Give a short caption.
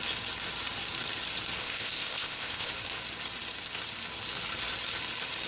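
Chicken pieces frying in oil in a pan, with a steady sizzle. A few sharp clicks and knocks sound as the pieces are handled.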